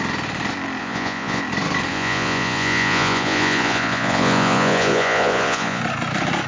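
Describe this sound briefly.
Dirt bike engines running and revving.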